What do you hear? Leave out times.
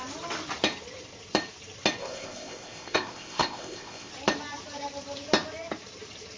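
A butcher's cleaver chopping goat meat and bone on a wooden block.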